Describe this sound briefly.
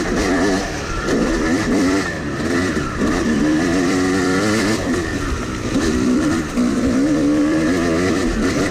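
Yamaha YZ250-series two-stroke dirt bike engine running under load on the throttle.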